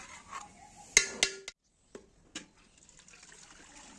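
A metal clank about a second in, then whey from curdled milk pouring through a straining cloth into a steel bucket, a faint steady trickle, as the paneer (chhena) is strained off.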